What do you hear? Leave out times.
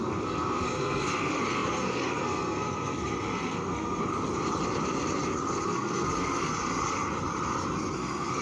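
Long-handled propane torch burning with a steady rushing flame while it heats the seam of a fresh asphalt patch. The sound holds constant, rising and falling only slightly as the torch is moved along.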